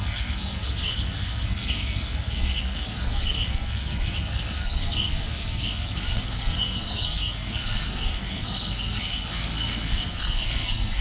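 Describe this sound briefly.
Birds chirping and calling, many short high calls scattered through, over a steady low rumble.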